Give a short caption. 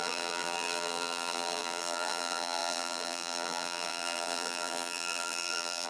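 Bandsaw running with a steady hum while its blade cuts a curve through a wooden frame corner, with occasional small ticks.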